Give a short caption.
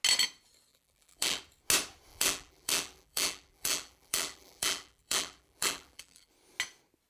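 Hand hammer striking a red-hot Pulaski axe head on a steel anvil as it is forged. A few irregular blows come first.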